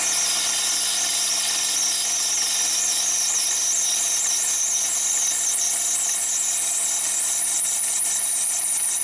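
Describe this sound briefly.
Chinese mini lathe running while its tool turns a brass bar to a cone.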